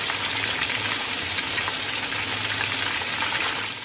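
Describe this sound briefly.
Spice-coated fish pieces deep-frying in hot oil, a steady sizzle.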